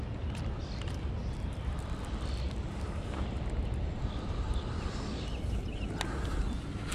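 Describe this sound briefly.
Steady low outdoor rumble with faint ticking from a baitcasting reel being cranked to retrieve a lure.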